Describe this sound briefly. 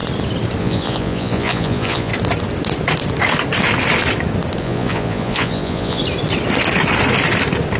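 Crinkly food wrapping being handled.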